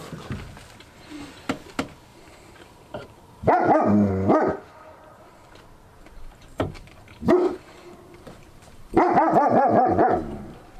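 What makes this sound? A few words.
dog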